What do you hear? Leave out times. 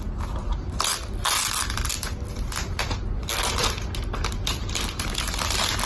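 Clear plastic protective wrap on a new MacBook Air crinkling and crackling in several loud bursts as it is peeled off the laptop.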